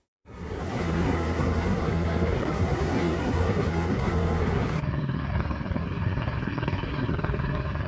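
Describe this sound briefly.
Boat engine running steadily with a low hum, starting after a moment of silence.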